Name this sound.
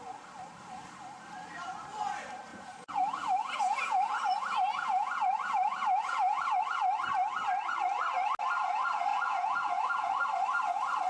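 siren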